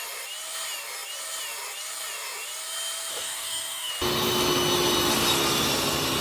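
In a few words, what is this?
table saw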